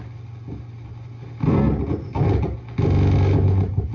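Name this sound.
film projector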